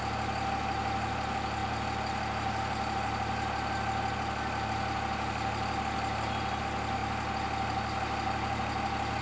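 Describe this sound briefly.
Diesel engine of an Eicher Pro 5025 tipper truck idling steadily, with a steady high whine over the low engine note.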